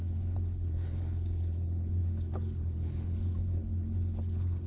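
Jet ski engine idling with a steady low hum, with water washing against the hull.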